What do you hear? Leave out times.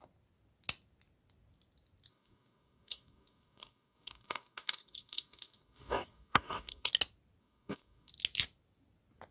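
Support material being picked and snapped out of a freshly 3D-printed plastic siren part with pliers and fingers: irregular crackling and crunching snaps, some in quick clusters, with short pauses between them.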